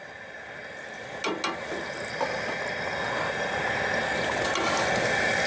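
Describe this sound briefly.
Battered catfish fillets sizzling in hot peanut oil, about 350 degrees, in a deep fryer pot; the sizzle starts faint and grows steadily louder.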